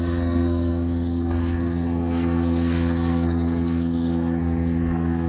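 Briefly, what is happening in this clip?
A steady low hum with even overtones.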